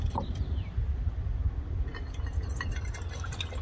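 Water poured from a metal bottle into a stainless-steel Stanley press pot, splashing and trickling as the pour gets going about two seconds in.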